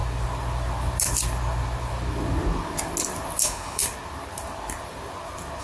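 Small sharp metallic clicks at irregular intervals as a multi-leaf steel picking tool is worked in a six-lever lock, its leaves and the levers ticking against each other. The loudest clicks come a little over a second in and again about three and a half to four seconds in.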